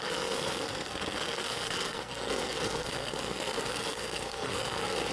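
Stick-welding arc of a 1/8-inch 6010 electrode at 80 amps crackling steadily as it lays an uphill open root pass on 3/8-inch steel plate, the rod stitched in and out of the keyhole. The crackle dips briefly about two seconds in.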